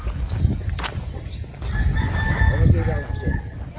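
A rooster crowing once: one long held call starting about two seconds in, over a steady low rumble.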